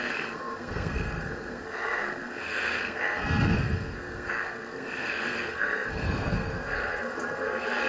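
A person breathing slowly and heavily, about one breath every two and a half seconds, each breath a rush of air, over a faint steady hum.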